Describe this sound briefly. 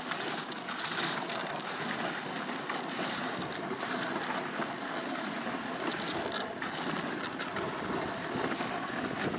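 Dog sled runners sliding over packed snow, a steady crunching hiss.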